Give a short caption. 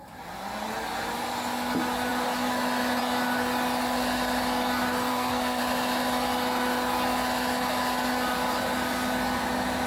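Electric heat gun blowing hot air: a steady rush of air with a motor hum.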